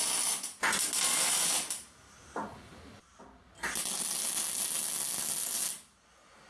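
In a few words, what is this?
MIG welder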